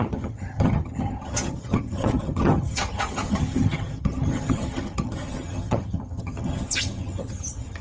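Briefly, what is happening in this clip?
Scraping and rubbing of hands working wood wall paneling and an Ethernet cable behind it, with scattered sharp knocks and taps.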